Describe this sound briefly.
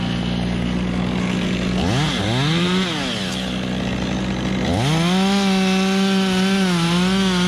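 Two-stroke chainsaw cutting up silver maple limb wood, held at full throttle through a series of cuts.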